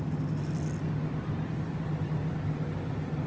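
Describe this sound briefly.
Steady low hum of supermarket freezer cases running, with a faint wash of store noise.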